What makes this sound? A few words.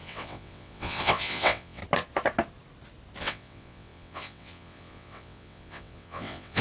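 paper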